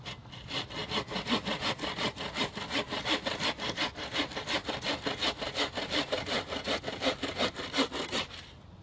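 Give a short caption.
Bow saw cross-cutting a freshly fallen silver birch log: a few light starting strokes.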